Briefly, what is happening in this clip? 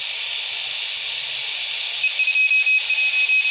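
Shortwave receiver hiss from a Quansheng UV-K6 handheld radio tuned to the 10 m band.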